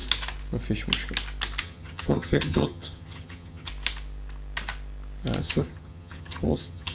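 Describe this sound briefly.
Typing on a computer keyboard.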